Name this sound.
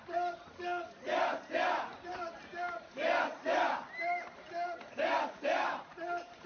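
crowd chanting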